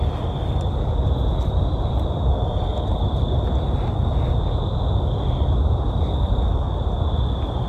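Insects trilling in a steady chorus, one high, even tone that never breaks, over a faint low rumble.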